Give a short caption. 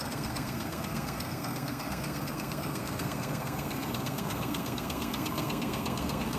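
Claas Dominator 88SL combine harvester running steadily while harvesting wheat: its diesel engine's steady low hum mixed with the rattle of the header and threshing machinery.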